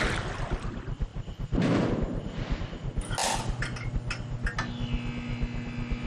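Wind and water noise from a boat fades out, followed by a brief whoosh, then a sharp click and a few lighter clicks, and then a faint steady hum of room tone.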